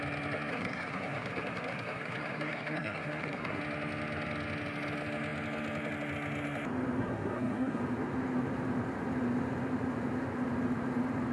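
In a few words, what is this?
outboard motor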